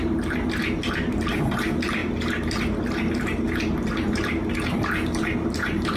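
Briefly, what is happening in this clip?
French bulldog lapping water from a metal bowl in a quick, unbroken run of wet laps, drinking greedily without a pause.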